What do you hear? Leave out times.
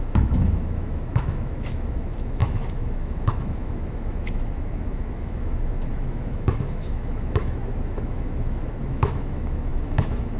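Basketball bouncing on a concrete court.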